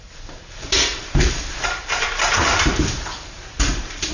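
Several separate knocks and thumps about a second apart, the heaviest a dull thump about one and a half seconds in, with fainter rustling between them.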